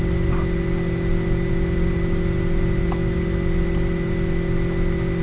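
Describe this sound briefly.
Steady electrical hum made of several constant tones over a faint hiss: the background noise of the recording setup.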